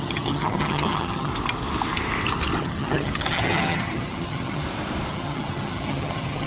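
A hooked spotted bass splashing at the surface beside a fishing kayak, with scattered light clicks and splashes, over a steady rumble of wind on the microphone. A short low sound falls in pitch about three and a half seconds in, after which things go a little quieter.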